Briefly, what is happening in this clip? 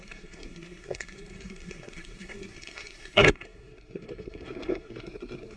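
Muffled underwater sound heard through a waterproofed camera: a steady low water rush with a faint hum at times, broken by scattered sharp knocks and clicks and a few louder surges.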